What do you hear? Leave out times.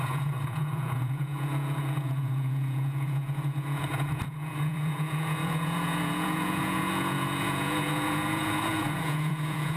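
Formula Basic single-seater race car's engine running hard at racing speed, heard onboard from just behind the driver. The engine note holds mostly steady.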